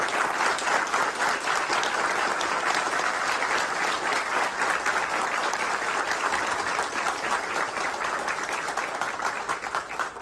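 A large crowd applauding steadily, the clapping fading out near the end.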